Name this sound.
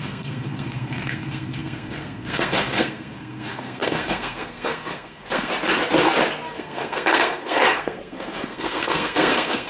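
knife cutting cardboard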